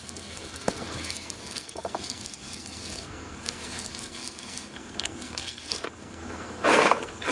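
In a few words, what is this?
fishing lure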